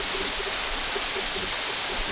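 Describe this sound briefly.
Waterfall rushing: a steady, even sound of falling water.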